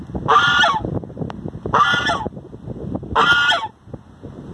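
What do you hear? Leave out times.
White domestic goose honking repeatedly at close range.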